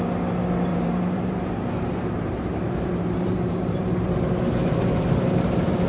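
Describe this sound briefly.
Tracked rice combine harvester running steadily as it cuts rice: a continuous engine drone with a steady low hum, mixed with the noise of the header and threshing machinery.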